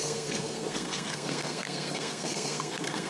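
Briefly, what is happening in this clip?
Water lapping and slapping against a bass boat's hull in small irregular splashes over a steady low hum.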